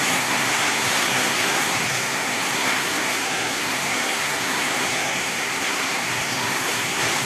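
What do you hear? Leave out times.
Heavy tropical rain falling in a steady hiss.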